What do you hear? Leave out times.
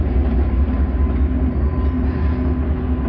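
Long freight train rolling past, steel wheels clicking over rail joints under a steady rumble.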